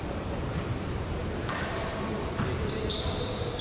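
Basketballs bouncing on a hardwood gym floor, a few separate thumps, with short high sneaker squeaks from players moving on the court, all in a large hall.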